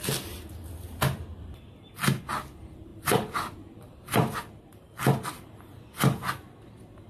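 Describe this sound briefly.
Kitchen knife chopping pineapple on a plastic cutting board.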